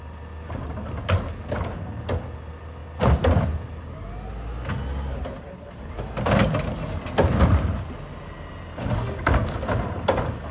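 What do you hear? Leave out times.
Front-loader garbage truck with a Curotto-Can automated arm at work: diesel engine running, hydraulic whine rising and falling, and repeated sharp clanks and bangs as carts are grabbed, lifted and tipped into the carry can. A loud rush as a truck pulls away opens the sound.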